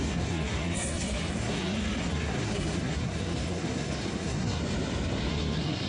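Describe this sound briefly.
Long diesel-hauled freight train's ore wagons rolling past on the rails: a steady, loud rumble of wheels on track.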